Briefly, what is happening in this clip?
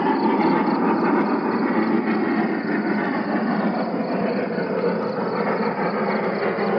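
A train running: a steady, dense noise with faint regular ticks.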